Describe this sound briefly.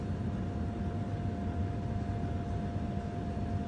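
Cabin noise of a Boeing 787-9 climbing after takeoff: a steady jet-engine and airflow roar, mostly low.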